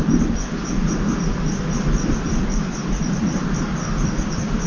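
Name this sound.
insect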